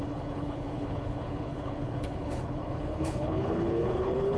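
Interior ride noise of a Gillig BRT bus with a Cummins Westport natural-gas engine and an Allison transmission, running on the highway: a steady low rumble and road noise under a whine that climbs in pitch about three and a half seconds in. A few faint ticks of rattle come around the middle.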